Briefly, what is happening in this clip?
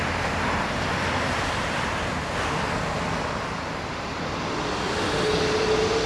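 Boeing 777-200 jet engines running at low power as the airliner taxis: a steady broad rush.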